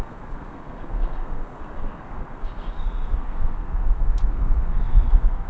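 Outdoor background of a low, uneven rumble, with a few faint, short, high bird chirps.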